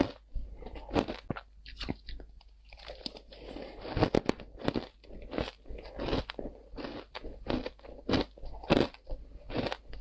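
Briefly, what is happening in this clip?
Shaved ice being crunched and chewed in the mouth close to the microphone: a rapid run of crisp crunches, with a few short pauses between mouthfuls.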